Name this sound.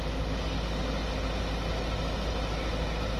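engine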